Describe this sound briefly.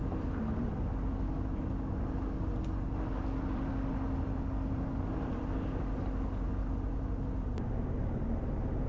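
Fishing boat's engine idling with a steady hum over wind and water noise.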